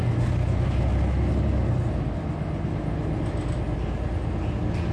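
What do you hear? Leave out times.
New Flyer XD40 Xcelsior city bus engine running.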